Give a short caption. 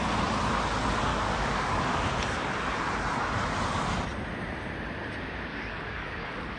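Steady hiss and rumble of road traffic, with low wind buffeting on the microphone.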